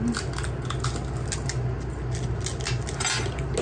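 Scattered crisp cracks and clinks as hollow pani puri shells are broken open with the thumbs and a spoon taps against the bowls, one louder crack about three seconds in, over a steady low hum.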